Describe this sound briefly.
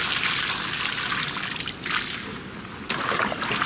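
Mineral-lick mix of Deer Co-Cain powder stirred into creek water, pouring out of a tipped plastic bucket onto the ground.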